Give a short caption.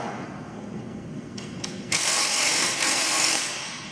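Handheld power tool run in two bursts.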